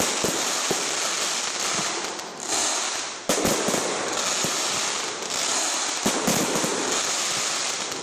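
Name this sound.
fireworks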